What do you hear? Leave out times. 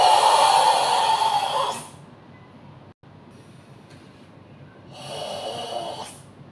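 Forced, audible breathing of Sanchin kata.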